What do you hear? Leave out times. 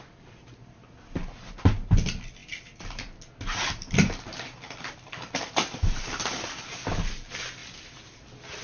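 Hands opening a trading-card pack and handling the cards: scattered crinkles, rustles and light taps.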